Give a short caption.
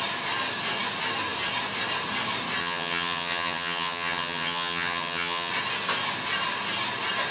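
A small drum coffee roaster running steadily mid-roast: coffee beans tumble in the rotating drum over the even noise of its motor and fan.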